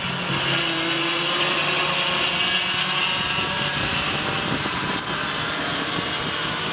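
Several cadet go-kart two-stroke engines running at race speed. Their overlapping engine notes make a steady drone.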